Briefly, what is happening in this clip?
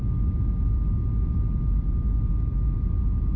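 Jet airliner cabin noise on approach: a steady low roar from the engines and airflow over the fuselage, with a steady high whine from the engines above it.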